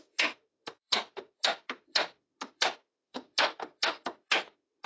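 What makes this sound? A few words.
magnetic balls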